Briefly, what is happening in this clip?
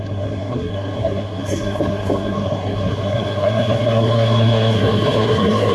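ScotRail Class 385 electric multiple unit approaching and running in alongside the platform, steadily growing louder. Wheel-on-rail rumble.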